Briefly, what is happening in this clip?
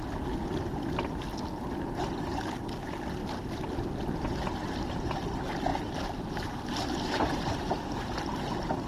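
Steady wind noise on the microphone mixed with water rushing along the hull of a sailboat under way.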